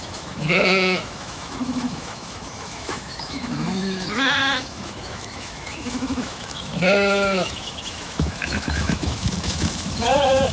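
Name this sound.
sheep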